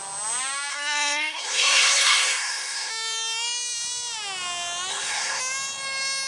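Homemade foam RC plane's small electric motor and propeller whining in flight, the pitch climbing about half a second in, dipping around the middle and rising again near the end as the throttle changes.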